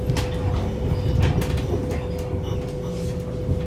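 Cabin noise aboard a moving Alstom Coradia iLint hydrogen fuel-cell train: a low rumble from the running gear with a steady hum, and short clicks here and there.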